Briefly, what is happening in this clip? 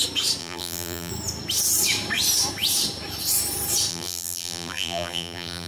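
Newborn macaque crying.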